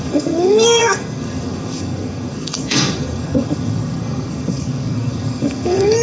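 A cat meowing twice, each a drawn-out meow rising then falling in pitch, about half a second in and near the end, as its claws are being trimmed. Midway comes a sharp click, the loudest sound, from the small nail clippers snipping a claw.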